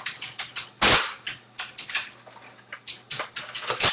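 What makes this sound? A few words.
airsoft gun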